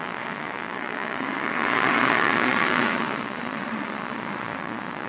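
Steady outdoor traffic noise, with a vehicle passing by that swells into a whoosh about two seconds in and fades a second or so later.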